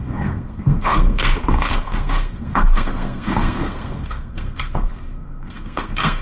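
A small cardboard box of trading cards being handled and opened on a glass counter: scattered light taps, scrapes and rustles, with a few sharper clicks.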